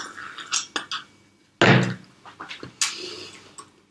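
A person sipping a milky drink full of jelly bits, with short slurping sounds, then a dull thump about two seconds in and a long breathy exhale.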